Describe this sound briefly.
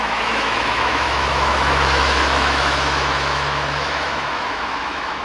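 A car passing by.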